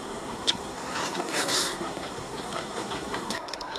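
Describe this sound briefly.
Close-up eating sounds of a person chewing a mouthful of noodles and seaweed.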